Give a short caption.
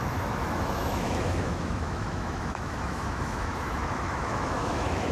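Cars passing on the street one after another, about four, each swelling and fading, over a steady low rumble.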